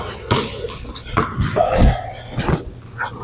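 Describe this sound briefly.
Basketball dribbled on a hardwood gym floor: a string of sharp bounces at an uneven pace.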